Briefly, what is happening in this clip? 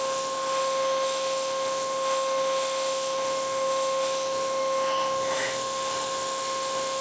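CNC milling machine's end mill cutting a pocket in a metal part: a steady high whine at one pitch over a constant hiss.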